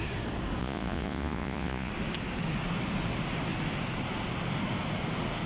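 Waterfall pouring through a narrow rocky gorge: a steady rush of falling water.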